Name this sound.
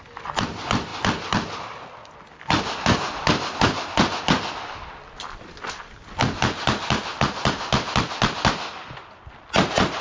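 pistol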